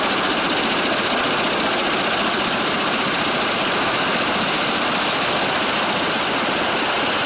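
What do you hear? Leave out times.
MV-22 Osprey tiltrotor's engines and rotors running: a steady rushing noise that changes suddenly several times. It carries faint steady whining tones for a stretch early on.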